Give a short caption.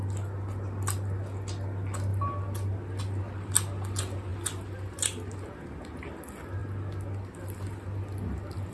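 Close-miked eating sounds of a person chewing spit-roasted chicken: many short wet clicks and smacks of the mouth, along with the meat being pulled apart by hand.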